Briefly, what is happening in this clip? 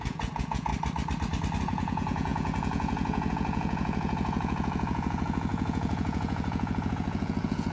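Single-cylinder diesel engine of a two-wheel walking tractor (công nông) running as it hauls a loaded rice trailer through mud.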